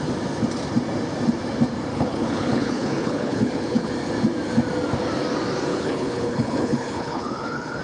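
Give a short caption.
Class 390 Pendolino electric train running along the platform: a steady rumble and hum with frequent clicks of the wheels over rail joints.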